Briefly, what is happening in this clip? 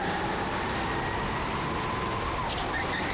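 Onboard sound of a rental kart lapping an indoor track: the kart's motor runs continuously, its pitch rising and falling with speed through the corners and straights. A few short sharp noises stand out.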